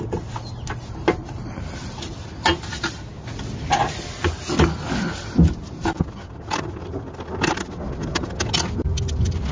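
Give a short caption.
Scattered clicks, knocks and scrapes of gloved hands handling an EVAP charcoal canister and its fittings.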